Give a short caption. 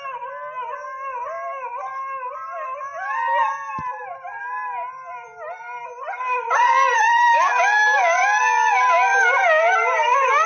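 Husky howling long and loud, the pitch rising and falling in waves like a siren.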